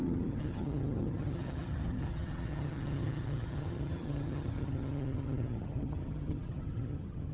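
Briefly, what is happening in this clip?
BMW R 1250 GS boxer-twin engine under way, its pitch rising several times as it accelerates and falling away in between, over steady wind and road rumble.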